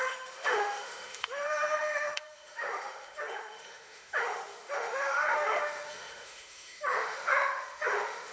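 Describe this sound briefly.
A pack of Basset bleu de Gascogne hounds baying, giving tongue on a hare's scent.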